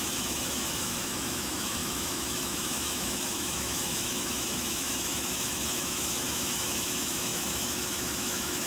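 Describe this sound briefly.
Rushing discharge water churning steadily at a small hydropower plant's outflow, with a constant mechanical hum running under it.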